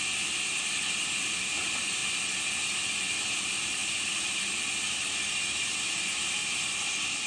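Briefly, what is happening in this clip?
Sawmill band saw running steadily, its blade ripping wooden planks into battens as they are fed through, with a loud, high-pitched whine over the noise of the cut.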